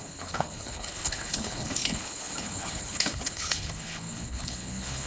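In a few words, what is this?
insects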